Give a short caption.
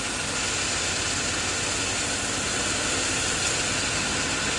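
Paddy thresher running steadily, driven by a Swaraj 960 FE tractor's diesel engine, while bundles of paddy are fed into its drum. Loud, even machine noise with no pauses.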